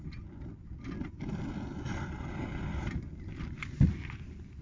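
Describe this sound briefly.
Old spirit-burning hiking stove burning with a large, flaring flame, a low steady rushing; its burner is in need of an overhaul.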